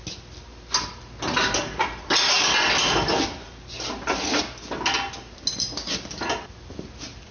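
Steel parts of a 20-ton shop press clanking and scraping against each other and the axle knuckle as the press is taken apart: a run of irregular metallic rattles and scrapes, the loudest a longer scrape about two seconds in.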